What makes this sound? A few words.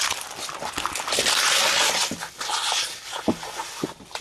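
packaging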